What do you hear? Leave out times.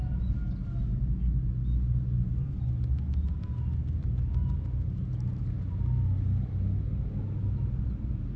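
A steady low rumble.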